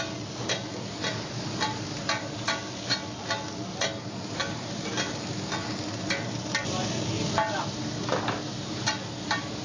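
A long steel spatula clanks and scrapes against a large iron tawa about twice a second, stirring onion, tomato and garlic and chilli pastes as they fry in oil, over a steady sizzle.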